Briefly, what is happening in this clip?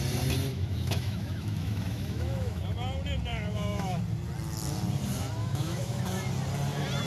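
Several figure-8 race cars running on a dirt track, a steady deep engine rumble with pitches rising and falling as the cars rev and lift through the course.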